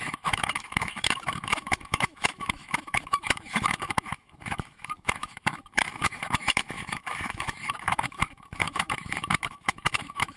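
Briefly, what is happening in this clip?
A GoPro Hero2 in its waterproof housing, hung loosely under a running Doberman's chin, clattering and knocking irregularly with the dog's strides, with brief lulls in between.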